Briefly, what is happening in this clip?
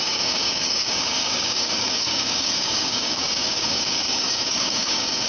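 Vacuum cleaner switched on with a rising whine and running steadily, sucking ash and the rock-like clinker out of a pellet stove's burn pot, with scattered clicks of debris.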